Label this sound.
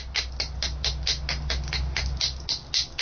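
flintknapping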